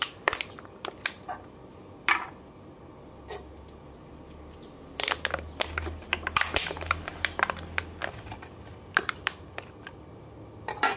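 Empty aluminium beer cans squeezed and dented by thumbs and fingers, the thin walls crackling and popping in sharp clicks. There are a few quick clicks at the start, then a dense run of crackling from about four and a half to seven and a half seconds in, and a last couple near the end.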